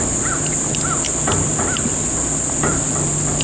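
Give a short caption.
Steady high-pitched drone of an insect chorus.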